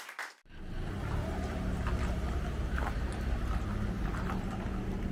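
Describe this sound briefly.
A live band's last held note slides down and ends.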